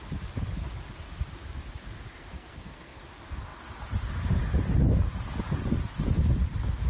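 Wind buffeting the microphone: an uneven, gusty low rumble that grows stronger about four seconds in.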